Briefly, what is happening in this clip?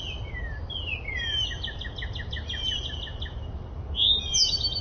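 Chorus of songbirds.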